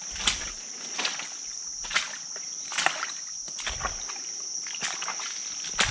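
Footsteps wading through shallow floodwater and mud, splashing and sloshing about once a second, over a steady high-pitched insect drone.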